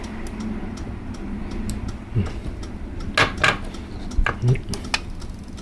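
Light clicks and taps from wire leads being handled and touched to a small DC motor on a workbench, with two sharper clicks close together about three and a half seconds in.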